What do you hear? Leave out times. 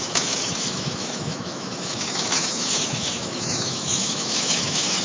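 Steady high hiss of outdoor garden ambience, with a few faint clicks and light rustles around a guava tree's leaves and branches.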